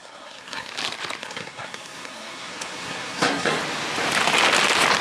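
Hickory wood chunks and sawdusty chips poured from a bag into the smoker's chip pan. Soft bag rustling gives way, a few seconds in, to a dense pattering rattle of pieces landing, loudest near the end.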